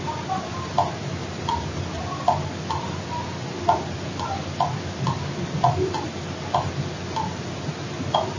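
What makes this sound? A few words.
computer mouse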